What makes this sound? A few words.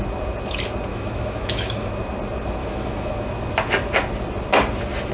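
ice cubes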